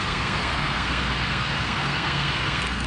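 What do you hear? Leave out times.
A steady, low engine drone under an even outdoor hiss.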